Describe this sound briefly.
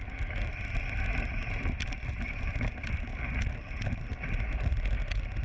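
Dog sled gliding fast over a packed snow trail: a continuous rumble and hiss from the runners on the snow, with wind on the microphone.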